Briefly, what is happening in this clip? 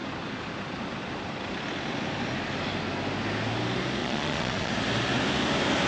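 Road traffic on a busy multi-lane road, a steady rush of tyres and engines.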